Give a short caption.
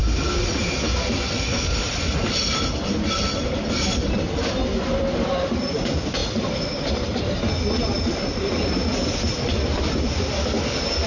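SE5 passenger train rolling along the track with a steady rumble and clatter of wheels on rail.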